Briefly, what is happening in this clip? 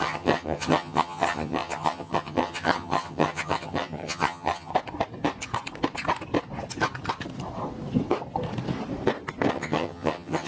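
Close-miked mouth sounds of chewing a mouthful of black tobiko (flying fish roe) with garlic cloves: a dense, steady crackle of tiny wet pops and clicks as the roe bursts between the teeth.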